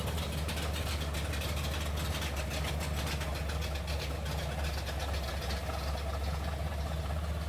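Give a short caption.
Classic Chevy pickup truck's engine running at low speed with a steady, deep exhaust rumble as the truck rolls slowly by.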